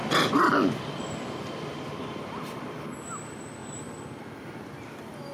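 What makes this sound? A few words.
monkey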